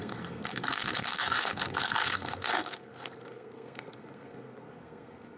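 Foil trading-card pack wrapper crinkling and tearing open, loud for about two seconds, then a few faint clicks as the cards are handled.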